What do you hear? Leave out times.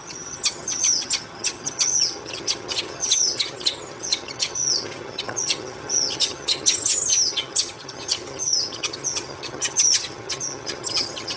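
Nestling chimney swifts begging to be fed: a chorus of rapid, high, downward-sliding chittering calls.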